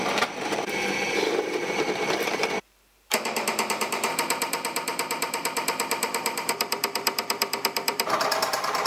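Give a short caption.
Workshop power tools working wood in a run of short clips joined by abrupt cuts: a drill press boring holes and a Ryobi 405 mm scroll saw cutting out letters, its blade running up and down in a fast, even rhythm.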